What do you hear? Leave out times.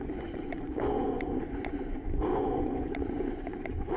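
Norco Range 7.1 full-suspension mountain bike riding down a dry dirt singletrack: tyres rolling over dirt, sticks and leaf litter, with the bike rattling and sharp clicks and knocks over bumps.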